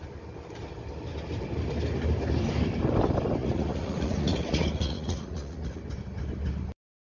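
A self-propelled rail maintenance vehicle (drezyna) running light approaches and passes close by, its engine and wheels on the rails growing louder to a peak as it goes past. Sharp clicks of the wheels over rail joints come a little after the middle. The sound cuts off abruptly near the end.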